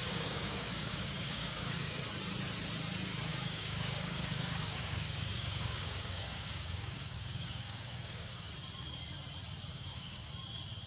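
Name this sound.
insects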